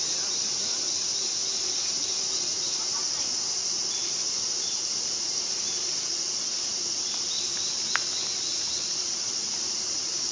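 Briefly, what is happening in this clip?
Insects shrilling in a steady, high-pitched summer chorus.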